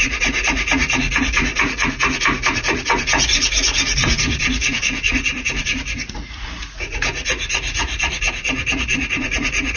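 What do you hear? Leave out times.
Hand file rasping against a vulcanite pipe stem held in a lathe chuck, in quick continuous strokes with a couple of brief pauses, taking the stem down toward its final size.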